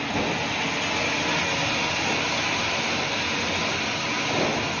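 A Diwali fountain firecracker (anar) sending up its column of sparks with a steady rushing hiss, ending with a sudden loud thump.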